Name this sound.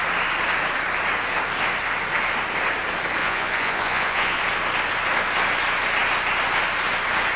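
audience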